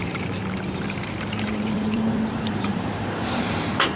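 Denatured alcohol trickling from a Trangia fuel bottle's valve spout into a brass spirit burner, over a low steady hum. Near the end come two sharp knocks a moment apart, as the pour stops.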